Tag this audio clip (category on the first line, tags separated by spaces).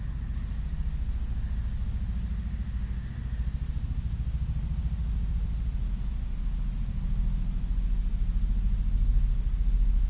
Soundscapes > Nature
meadow phenological-recording nature natural-soundscape raspberry-pi soundscape field-recording alice-holt-forest